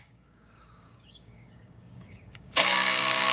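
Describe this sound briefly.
Makita cordless impact driver, set to its automatic mode, running in short bursts.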